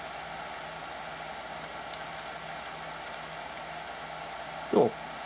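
Steady whir of computer server cooling fans with a low constant hum, and a few faint keyboard clicks as the cursor is moved through a file list.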